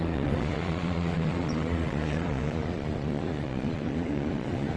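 City square ambience: a steady low rumble of passing traffic.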